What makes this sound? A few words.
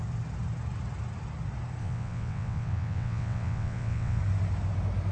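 motor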